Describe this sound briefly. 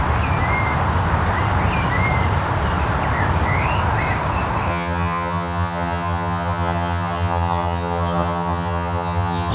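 Outdoor field ambience: a steady background rush, with many small bird chirps and calls and a couple of brief rapid high trills scattered throughout.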